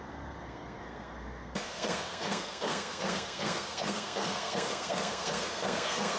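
Steam locomotive working steadily, its exhaust chuffing in even beats about two and a half times a second with steam hissing. The chuffing cuts in suddenly about one and a half seconds in, after a steady rushing noise.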